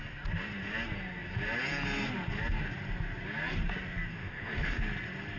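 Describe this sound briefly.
2006 Ski-Doo MXZ 440 two-stroke snowmobile engine revving up and down hard under race throttle, heard from the rider's helmet, with frequent knocks and thumps.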